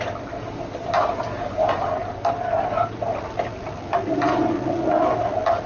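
Pakoras deep-frying in hot oil in an iron kadai: a steady crackling bubble with sharp pops every second or so.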